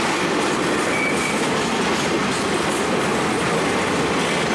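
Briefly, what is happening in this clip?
Freight cars of a passing train, tank cars and boxcars, rolling by close at hand: a steady, unbroken noise of steel wheels running on the rails, with a few brief faint wheel squeals.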